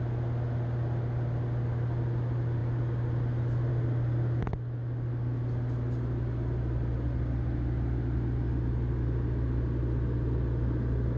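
A steady machine hum with a strong low drone and a haze of noise over it. A single sharp click comes about four and a half seconds in, after which a deeper low hum joins and carries on.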